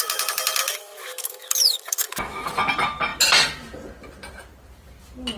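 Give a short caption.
Hand-pumped hydraulic shop press and steel parts clinking as a bearing race is pressed into an aluminium Suzuki Carry front differential housing through a stack of drivers.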